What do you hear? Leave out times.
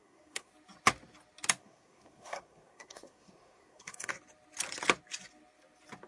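Scattered sharp clicks and knocks of plastic and metal parts being handled and pressed into place inside an HP ProLiant DL360e Gen8 server chassis, around its hot-plug fan modules.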